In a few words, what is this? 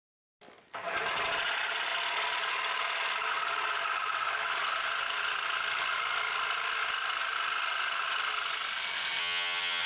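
jigsaw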